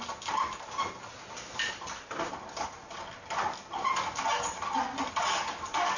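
Horizontal window blinds being closed, the slats rattling and clicking irregularly.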